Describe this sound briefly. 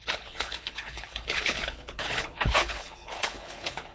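Sheets of 6 mm Depron foam and paper templates being handled and slid about on a wooden tabletop: irregular rustling and scraping.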